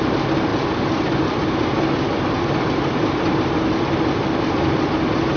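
Diesel engine of a standing Romanian CFR Class 60 (060-DA) diesel-electric locomotive idling: a steady drone with one held note.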